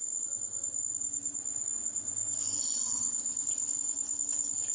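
A stuffed bitter gourd is lowered into hot oil in a steel pan and begins to sizzle softly about halfway through. A steady high-pitched trill sounds throughout, the loudest thing heard.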